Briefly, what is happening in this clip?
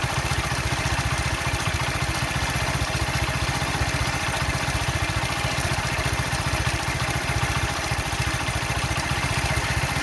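A vehicle engine idling steadily with a fast low throb.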